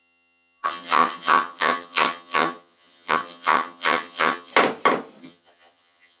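Wooden mallet knocking on a rough wooden bowl blank mounted on a lathe chuck: starting about half a second in, two runs of six sharp knocks, about three a second, with a short pause between them. Each knock rings briefly.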